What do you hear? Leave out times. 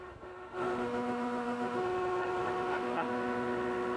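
A Yamaha YZ250F four-stroke motocross bike's engine revved and held at high revs, a steady unbroken note.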